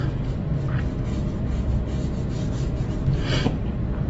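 Colored pencil scratching across paper in short, quick shading strokes, with a slightly louder stroke near the end.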